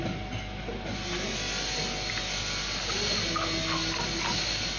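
Steady hum and air hiss of a liquid filling machine, with a few faint metallic clicks as a filling nozzle is fitted by hand. The hiss drops out briefly near the start.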